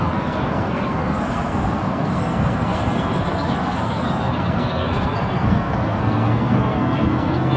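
Steady outdoor noise of road traffic, with many small bird chirps over it; a low steady hum sets in near the end.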